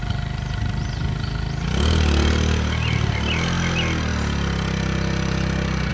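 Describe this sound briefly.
Steady low hum of an idling vehicle engine, with small birds giving short chirps in little clusters.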